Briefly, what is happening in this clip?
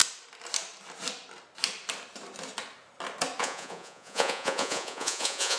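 Plastic water bottle crackling and crinkling as the blade of an Aitor Oso Negro knife slices along its thin wall. The sound comes in irregular bursts of sharp clicks with short pauses.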